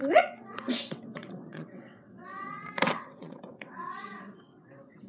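A child's wordless singsong voice: a held hum that glides up in pitch, then a few short, high, arching vocal calls. A couple of sharp clicks fall in between, about one and three seconds in.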